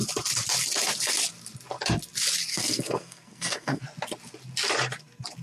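A cardboard box of trading cards being opened by hand: irregular rustling, scraping and crinkling of cardboard and plastic wrapping, in short uneven bursts.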